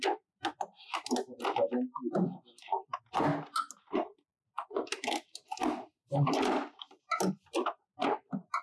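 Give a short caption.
Irregular cracks and knocks from hands pulling and smoothing DTF transfer film under a printer's pinch rollers.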